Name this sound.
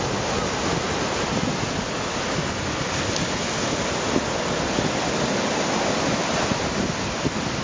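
ocean waves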